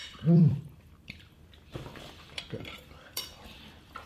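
Metal forks clinking and scraping on plates during eating: a handful of sharp clinks with a brief ring, the loudest about three and a half seconds in. A short voice sound comes about half a second in.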